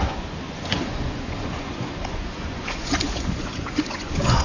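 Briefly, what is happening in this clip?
Wind buffeting a body-worn camera's microphone and jacket fabric rustling against it, with scattered light knocks on the boat's deck.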